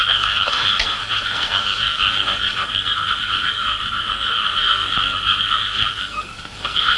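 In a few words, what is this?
frogs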